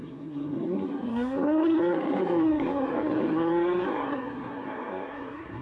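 Aston Martin Vanquish V12 accelerating hard away. The engine note climbs, drops with an upshift about three seconds in, and climbs again. It then drops with a second upshift and holds steady, fading as the car pulls away.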